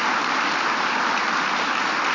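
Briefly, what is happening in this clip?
Audience applauding steadily: a dense crackle of many hands clapping.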